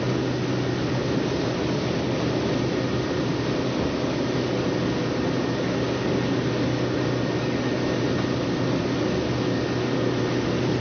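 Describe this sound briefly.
Boat motor running under way.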